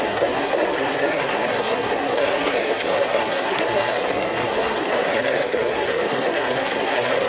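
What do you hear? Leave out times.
Empty sulphur cars of a freight train rolling past at slow speed: a steady, loud rumble of steel wheels on the rails, with a faint steady ringing tone above it.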